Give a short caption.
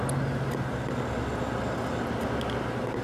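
Steady low hum and hiss.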